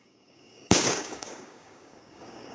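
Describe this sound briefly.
A 500-gram Medusa Revenge firework cake firing.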